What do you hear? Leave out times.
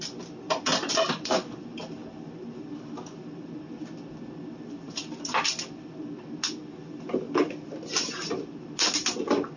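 Food containers and bottles being moved around on refrigerator shelves: irregular knocks and clatter of items set down and shifted, with a steady low hum underneath.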